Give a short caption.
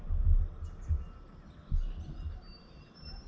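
Several wild birds calling and singing.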